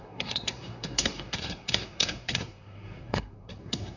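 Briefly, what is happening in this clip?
Irregular small metallic clicks and taps as the chrome tip of a kitchen faucet, where the mesh filter sits, is handled and worked loose over a stainless-steel sink.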